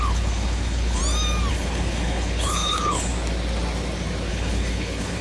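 A domestic cat meowing three times, each call rising and then falling in pitch, about a second and a half apart, over a steady low rumble.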